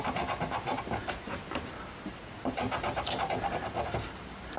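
A large coin scratching the coating off a paper lottery scratch ticket: quick strokes, several a second, in two runs with a short pause between.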